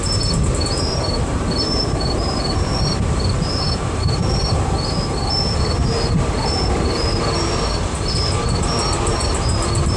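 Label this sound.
cricket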